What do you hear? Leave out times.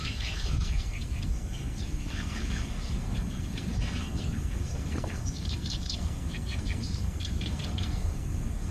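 Birds chirping and calling over and over from the reeds, over a steady low rumble. A few soft knocks come through.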